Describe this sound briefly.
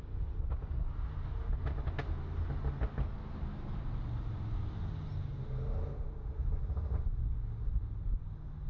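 Audi RS6 Avant's twin-turbo V8 with a Milltek exhaust, heard from inside the cabin on the move.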